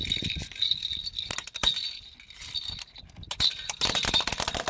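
A plastic baby rattle jingling and clinking as the car tyre rolls onto it. From about three and a half seconds in its hollow plastic balls crack and crunch under the tyre's weight.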